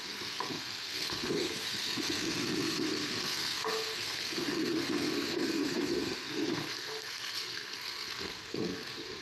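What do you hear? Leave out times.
Sliced onions and garlic sizzling in hot oil in a metal pot, stirred with a spoon that now and then scrapes and knocks against the pot.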